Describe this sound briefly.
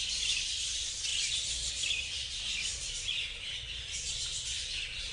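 A colony of budgerigars chattering and chirping all at once, a dense unbroken flock chatter, over a low steady rumble.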